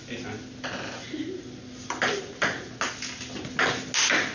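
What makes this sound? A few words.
table tennis ball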